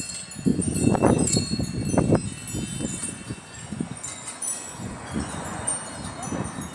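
Wind chimes ringing, many high ringing tones overlapping. Low bumps and rumble underneath, loudest between about a half and two and a half seconds in.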